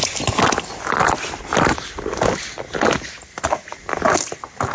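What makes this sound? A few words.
footsteps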